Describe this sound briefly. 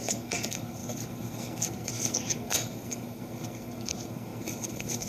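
Pokémon trading cards being handled and sorted by hand: faint sliding and flicking, with a few sharp card snaps.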